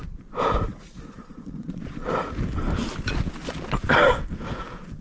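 Footsteps in snow with a person's heavy breathing: several irregular puffs of breath, the loudest about three and a half seconds in.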